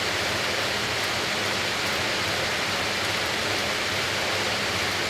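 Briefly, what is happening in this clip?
Fisher & Paykel AquaSmart top-loading washer spinning its basket in a spin cycle: a steady rushing sound with a low hum underneath.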